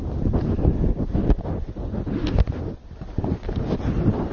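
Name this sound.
wind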